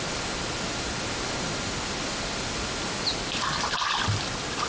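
European otter splashing in a shallow stream: a brief burst of splashing about three and a half seconds in, loudest around four seconds in, over the steady hiss of a camera trap's microphone.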